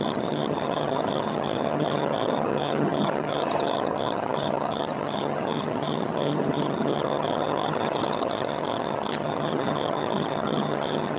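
An insect chirping in a steady, high-pitched pulse, about two to three chirps a second, over a steady outdoor background rumble.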